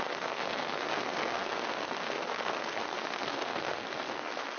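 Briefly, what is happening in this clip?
Heavy rain pouring down, a dense steady hiss that swells louder a couple of times.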